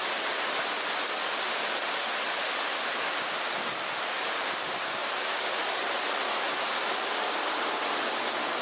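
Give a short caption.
Heavy typhoon rain pouring onto a flooded road: a loud, steady hiss of rain on pavement and standing water, with vehicles splashing through the floodwater.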